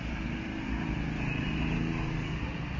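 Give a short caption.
Road traffic on a wet street: vehicles passing with a hiss of tyres on the rain-soaked road over a steady low rumble.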